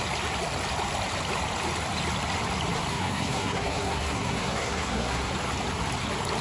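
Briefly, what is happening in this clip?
Shallow stream rushing and babbling over stones, a steady flow of water that starts after a brief silent gap.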